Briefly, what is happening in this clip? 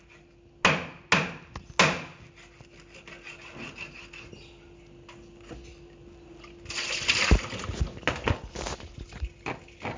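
Marlin fin in a plastic bag handled on a cutting board.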